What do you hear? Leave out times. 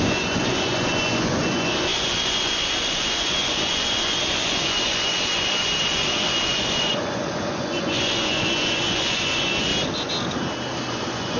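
Road noise from a car and a pack of motorcycles moving along together, with voices calling out and long, high, steady tones that come and go over it.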